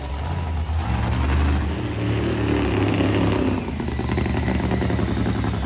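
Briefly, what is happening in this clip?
Big monster truck engines running loudly, the revs rising and falling as the trucks are driven around the arena.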